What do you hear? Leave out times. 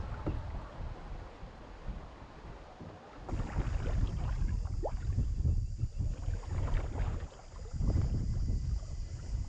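River water rippling and splashing around an open canoe.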